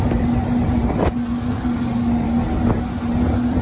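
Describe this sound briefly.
A 47-foot Freeman boat's quad Mercury 450 outboard motors running under way, a steady drone over a dense low rush.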